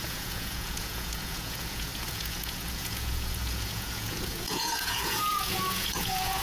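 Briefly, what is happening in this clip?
Sliced onions, tomatoes and green chillies frying in hot oil in a metal pot, a steady sizzle.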